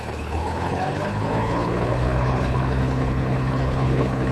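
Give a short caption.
Moped engine pulling away from a stop.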